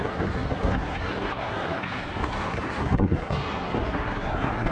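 Hockey skates gliding and carving on rink ice, a steady scraping hiss, mixed with wind rushing over the helmet-mounted camera's microphone as the player skates. A few light clicks sound through it.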